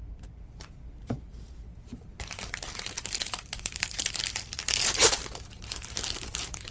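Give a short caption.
Trading cards flicking and sliding through the hands in faint clicks.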